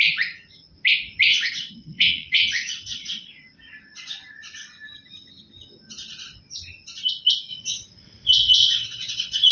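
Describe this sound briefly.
Caged quails calling: many short, sharp, high-pitched calls repeated in quick runs, with several birds overlapping.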